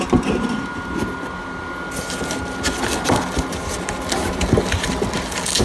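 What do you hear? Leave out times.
Aluminium beer cans being handled and set down on a table: scattered light knocks and clicks.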